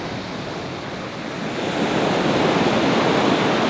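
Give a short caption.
Ocean surf washing onto a beach.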